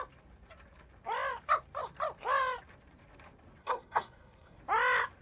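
A parrot squawking repeatedly: about six short calls, each rising then falling in pitch, bunched together in the first half and then two more spaced out near the end.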